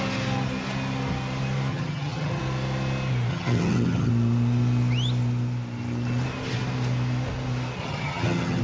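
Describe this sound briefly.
Engine of an off-road trial 4x4 working hard under load on a steep dirt climb, running at high revs and briefly dipping and picking up again a few times as the driver feeds the throttle.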